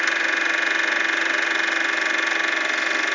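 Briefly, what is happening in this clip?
Super 8 film projector running: a steady mechanical whirr with several constant pitched hums.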